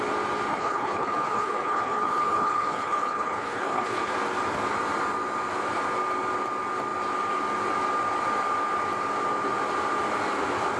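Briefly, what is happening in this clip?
Seibu New 101 series electric train running at speed, its traction motors giving a loud, steady high whine over wheel and track noise, heard from inside the cab of the leading motor car.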